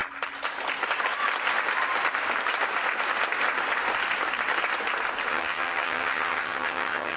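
Audience applauding: a few scattered claps, then full applause within about a second that holds steady.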